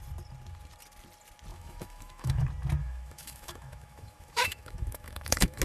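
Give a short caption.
Handling noise of flat-pack cabinet parts: bumps, knocks and scrapes as wooden panels and a glass-panelled door are shifted and laid down on a table.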